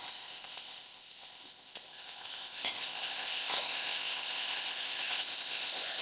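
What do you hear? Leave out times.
Spices sizzling in hot ghee in a stainless steel pot, stirred with a steel spoon that gives a few light metal clicks and scrapes against the pot.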